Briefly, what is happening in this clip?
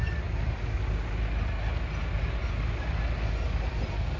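Heavy diesel trucks idling with a steady low rumble, with a few short hisses of air from their air brakes.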